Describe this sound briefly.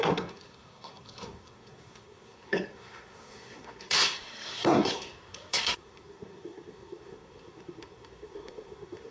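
Square steel bar handled on a steel workbench: a series of sharp clinks, knocks and scrapes as it is turned over and set down.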